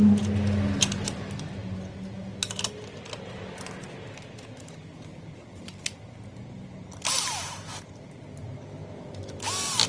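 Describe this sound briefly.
Bosch cordless drill-driver motor running in spells, its pitch rising and falling as it speeds up and slows, while screws are worked on a laptop's 2.5-inch drive caddy. Sharp clicks and clinks of the metal caddy and small parts being handled are heard throughout.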